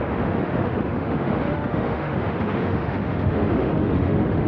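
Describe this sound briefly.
Wind buffeting the microphone aboard a moving harbour ferry, a loud, steady rumbling rush, with the boat's running noise beneath it.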